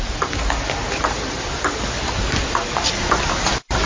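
Table tennis ball clicking back and forth off the paddles and the table in a rally, a sharp tick every half second or so.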